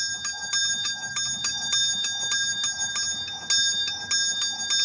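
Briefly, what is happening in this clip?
A small swinging bronze bell rung on its own.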